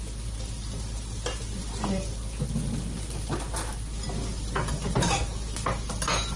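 Chopped onion and garlic sizzling steadily in oil in a frying pan. Over the second half, a few sharp clicks and knocks as a kitchen cutlery drawer is opened and utensils are handled, the loudest a little before five and a half seconds in.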